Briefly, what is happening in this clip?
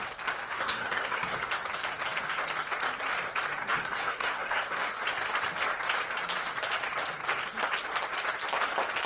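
Sustained applause from a room full of people clapping, an even crackle of many hands.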